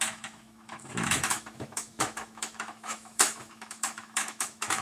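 Hard plastic clicking and knocking as a 1986 G.I. Joe Cobra Night Raven toy jet is handled and its landing gear is worked: many short, irregular clicks, the sharpest about three and a half seconds in.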